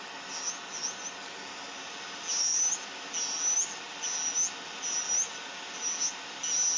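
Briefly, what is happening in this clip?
Podiatry nail drill grinding thickened, fungus-infected toenails.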